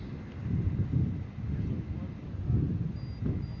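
Wind buffeting the microphone, with low rumbling gusts about a second in and again near three seconds, and two brief faint high peeps near the end.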